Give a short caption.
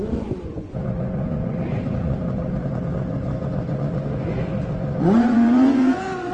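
Snowmobile engines.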